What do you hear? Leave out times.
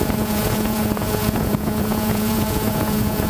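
DJI Phantom 2 quadcopter's motors and propellers running at a steady pitch, heard close from the GoPro camera carried on the drone, with wind noise on the microphone.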